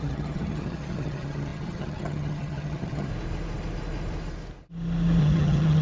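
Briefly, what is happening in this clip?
Heavy truck engine running steadily.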